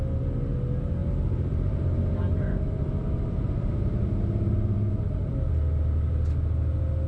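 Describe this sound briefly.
Cabin sound of a 2008 New Flyer D40LFR city bus with a Cummins ISL diesel and Allison B400R automatic transmission.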